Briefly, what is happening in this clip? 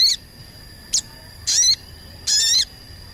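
Olive-backed sunbird (sogon) singing its high, sharp 'cuit cuit' chirps.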